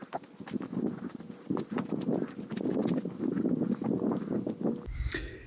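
Footsteps walking over dirt ground: an uneven run of short scuffs and clicks.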